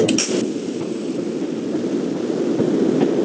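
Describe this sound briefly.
Scattered clicks at a computer, a few at a time with long gaps between them, over a steady hum of background noise.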